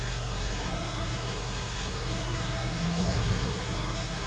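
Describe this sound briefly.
A wooden spoon scraping and tapping thick barbecue sauce out of a metal measuring cup into a mixing bowl.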